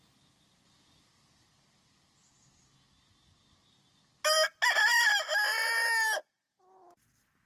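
Buff Orpington rooster crowing once, about halfway in: a short opening note, then a long held cock-a-doodle-doo of about two seconds, followed by a short, faint call.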